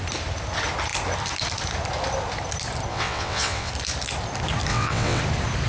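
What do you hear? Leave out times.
Irregular sharp clicks and cracks of long-tailed macaques cracking and chewing peanuts in their shells.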